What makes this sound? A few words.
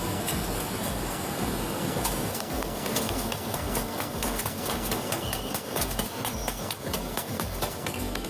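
factory machinery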